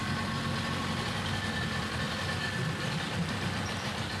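Small outboard boat motor idling steadily.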